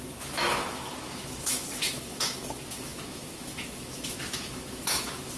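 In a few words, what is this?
clicks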